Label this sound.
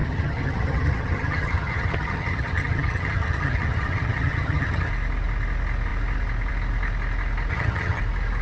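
diesel engine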